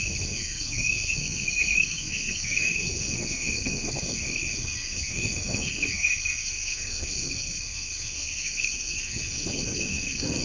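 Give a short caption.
Steady chorus of insects: continuous high trilling with scattered short chirps over it, and a low rumble that comes and goes.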